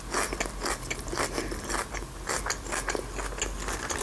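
Close-miked chewing of a mouthful of McDonald's Caesar salad: a steady run of small crunchy, wet clicks.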